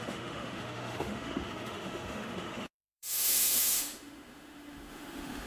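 eufy robot vacuum cleaner running with a steady noise that cuts off abruptly about two and a half seconds in. After a short gap there is a loud hiss lasting under a second, then a quieter robot vacuum running with a steady low hum.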